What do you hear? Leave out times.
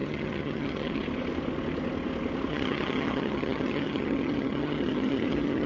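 A rake of BR Class 14 'Teddy Bear' diesel-hydraulic locomotives, each with a Paxman Ventura diesel engine, working hard together as they haul a train, a steady engine drone growing louder as they approach.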